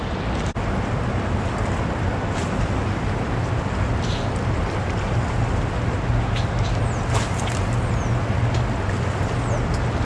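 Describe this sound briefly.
Steady rush of fast-flowing water below a dam, with a low steady hum underneath.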